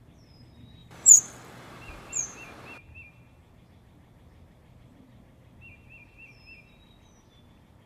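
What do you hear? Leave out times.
Forest birds calling.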